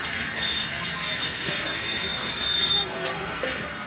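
Indistinct distant chatter over a steady outdoor hum, with a thin, high, steady whine for about two and a half seconds.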